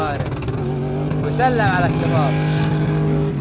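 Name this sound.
SUV engine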